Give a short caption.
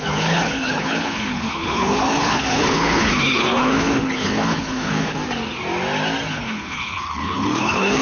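GMC Sierra pickup doing burnout donuts.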